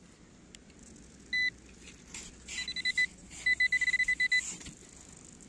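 Handheld metal-detecting pinpointer beeping in beach sand. One short beep comes about one and a half seconds in, then two quick runs of rapid beeps around three and four seconds in: the fast pulsing that signals a metal target close to the probe tip.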